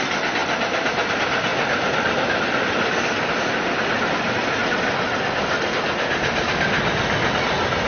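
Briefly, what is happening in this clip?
A train passing on the line.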